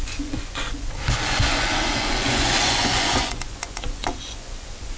Sound effects > Objects / House appliances
Wooden Drawer 01
open, dresser, drawer